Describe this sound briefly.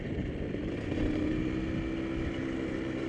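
Small orange supermoto-style motorcycle being ridden, heard from the rider's seat.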